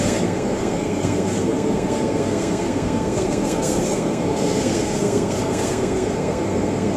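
Steady mechanical background hum with a constant thin whine running through it. A few brief swishes of a rattan stick cutting through the air come and go.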